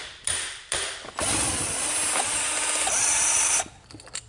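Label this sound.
hammer and drill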